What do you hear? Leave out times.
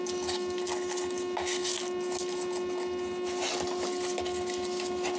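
Irregular scrapes, clicks and knocks as gloved hands scrape hardened bilge muck out of a shop vac drum into a plastic bucket.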